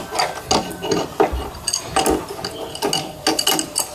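Metal tools and parts clinking and tapping irregularly, several sharp knocks a second, some with a short metallic ring.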